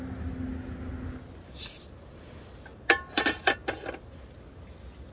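Tableware clinking at a small table: four or five sharp knocks with a brief ring in quick succession, about halfway through. Before that, a low steady hum stops about one and a half seconds in.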